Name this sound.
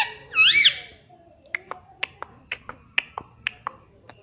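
parakeet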